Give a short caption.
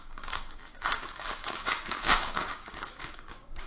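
Plastic-foil wrappers of Bowman Draft baseball card packs crinkling and crackling as packs are torn open and handled. The crackle runs without a break.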